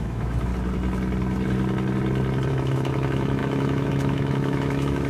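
Outrigger boat's engine running at a steady, even pitch over a low rumble; the engine note becomes clear and steady about a second in.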